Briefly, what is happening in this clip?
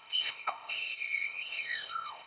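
Tapir giving a series of high-pitched, whistle-like calls, each sliding down in pitch. They come singly or in quick clusters.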